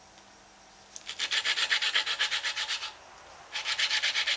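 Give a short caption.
Valve being lapped into its seat in the cast-iron cylinder head of a Wolseley WD2 stationary engine.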